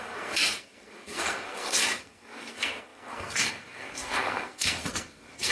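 Footsteps scuffing on the loose rock floor of a mine tunnel, an uneven stroke about every half second to a second.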